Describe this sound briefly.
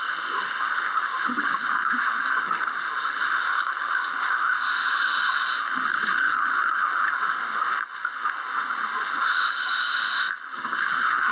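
Underwater camera sound.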